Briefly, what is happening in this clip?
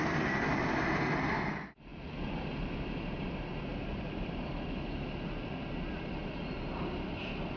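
A double-decker Alexander Dennis Enviro500 diesel city bus runs past at close range.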